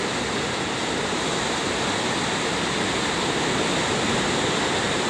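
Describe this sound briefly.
Ocean surf breaking and washing over a rocky shore: a steady rushing of waves with no separate crashes standing out.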